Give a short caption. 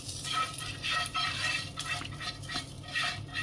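Meat cooking juices poured from a frying pan into a saucepan of meatballs in tomato sauce: faint sizzling and scraping, with a few light clicks of metal on the pans.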